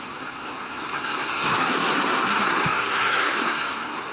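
Rush of waves washing, swelling about one and a half seconds in and then fading away.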